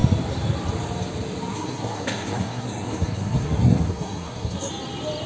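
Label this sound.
ambience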